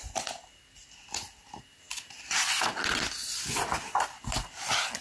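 A page of a hardcover picture book being turned and handled: soft paper rustling with a few light taps scattered through.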